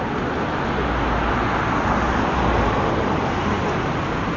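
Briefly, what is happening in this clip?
Street traffic on a rain-wet road: cars passing with tyres hissing on the wet tarmac, the sound swelling and fading as each passes.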